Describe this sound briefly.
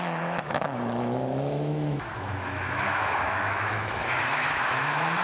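Mitsubishi Lancer Evolution rally car's turbocharged four-cylinder engine revving hard, its pitch climbing and dropping again and again through gear changes and lifts through the bends, with a hiss of tyres on slush.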